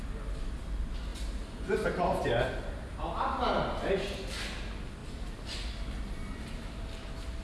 cologne, maybachstrasse, freie tankstelle, beladungen
nachmittags beim beladen eines lkw im halligen innenbau einer freien tankstelle, ein parkendes fahrzeug, männerkonversationen
soundmap nrw: social ambiences/ listen to the people - in & outdoor nearfield recordings
28 August 2008, ~09:00